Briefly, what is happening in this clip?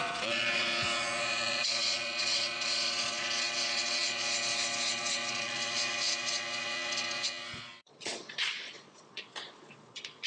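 Wahl Magic Clip cordless hair clipper buzzing steadily as it is run over the nape of the neck, cutting the hair short in a fade.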